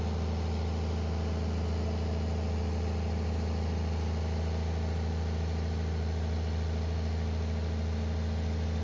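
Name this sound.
tractor engine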